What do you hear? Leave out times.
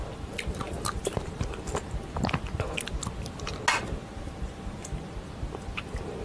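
Eating sounds of pork and kimchi stew.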